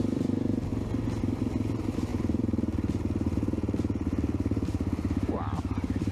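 AJP PR7's 600 cc single-cylinder four-stroke engine running steadily under way off-road, with a fast even pulse and wind and tyre noise over it. A short rising tone about five and a half seconds in.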